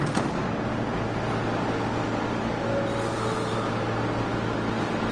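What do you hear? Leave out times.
R160 subway train standing at the platform with its doors closed, running with a steady low hum.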